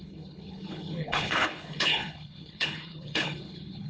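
A steel spoon stirring cluster beans and potatoes in a metal kadhai, clinking and scraping against the pan about five times in the second half, the loudest stroke near the end.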